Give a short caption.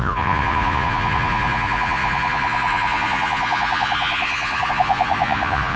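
Emergency vehicle siren on a fast yelp.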